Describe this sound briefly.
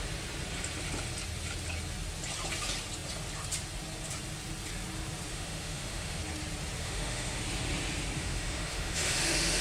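Minced meat sizzling in hot oil in a steel wok, a steady frying hiss.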